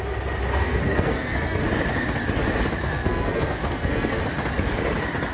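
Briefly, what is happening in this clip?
NS VIRM double-deck electric intercity train passing at speed.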